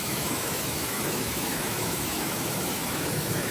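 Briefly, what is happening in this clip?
High-pressure washer wand spraying a steady jet of water onto a truck wheel, a loud continuous hiss.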